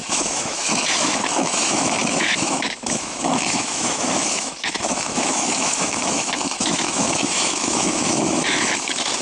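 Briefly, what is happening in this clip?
Fischer cross-country skis scraping and crunching over snow with an ice crust, the crust crackling and breaking irregularly under them.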